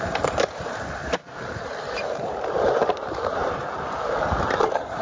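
Skateboard wheels rolling along the ground, with a sharp clack of the board about one and a half seconds in and a few lighter clicks.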